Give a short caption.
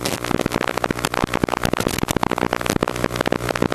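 Small FPV racing quadcopter in flight, heard through its own recorded feed: a steady motor buzz buried under loud, dense crackling static.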